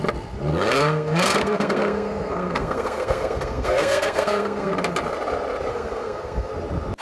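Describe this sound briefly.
Jaguar F-Type S Coupe's supercharged V6 being revved several times at a standstill, heard at its twin centre tailpipes, its pitch rising and falling with each blip.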